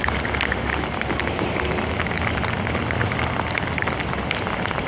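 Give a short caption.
Steady rain falling, with many short sharp ticks of drops landing close by at irregular intervals.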